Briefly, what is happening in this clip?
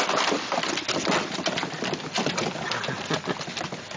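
Paws and claws of Airedale Terrier puppies and their mother pattering and scrabbling on wooden deck boards as they run and play: irregular light clicks and scuffs.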